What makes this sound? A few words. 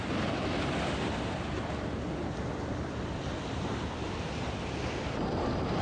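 ocean waves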